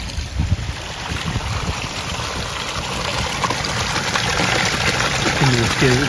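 Water running over pebbles in a small pond-liner garden stream and falling off its edge into a basin: a steady splashing rush that grows gradually louder toward the end.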